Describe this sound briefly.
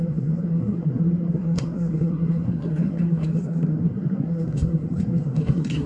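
Small clicks, taps and rattles of plastic drone frame parts, prop ducts and screws being handled.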